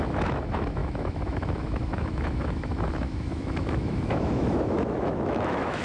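Wind buffeting the microphone while riding a motorcycle at road speed, with the motorcycle's engine running underneath the wind noise.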